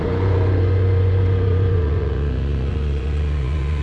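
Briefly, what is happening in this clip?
Honda NC750X parallel-twin motorcycle engine running under way.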